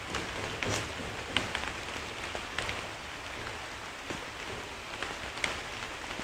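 Steady soft hiss with scattered light ticks and taps.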